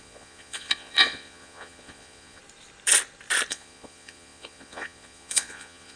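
Close-up mouth sounds of someone eating a salmon head straight from the plate. A sharp click comes about half a second in, then short wet sucking and slurping noises a few seconds later.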